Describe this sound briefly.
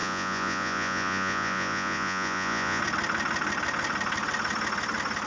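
Fiat 480 tractor's three-cylinder diesel engine running steadily, with no revving.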